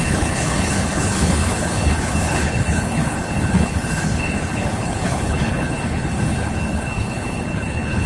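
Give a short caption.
Freight cars' steel wheels rolling over the rails.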